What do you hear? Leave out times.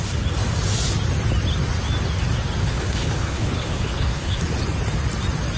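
Small wood campfire crackling faintly.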